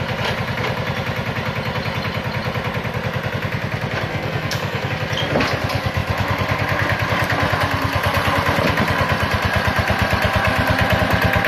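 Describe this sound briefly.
Kubota K75 two-wheel tractor's single-cylinder diesel engine running steadily with a fast, even beat of firing strokes while it hauls a trailer loaded with coconuts.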